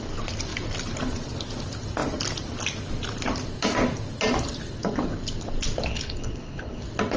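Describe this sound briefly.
A flat spatula stirs a watery potato-and-pumpkin curry, just thinned with a glass of water, in a stainless steel pan. Wet squelching, with irregular scrapes and taps of the spatula against the pan.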